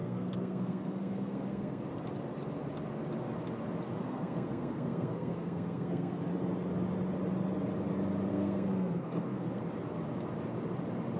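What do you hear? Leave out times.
Car driving at speed on a dual carriageway, heard from inside the cabin.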